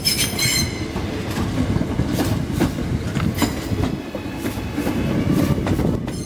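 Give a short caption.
Great Northern electric multiple unit running past at close range, its wheels clattering over rail joints.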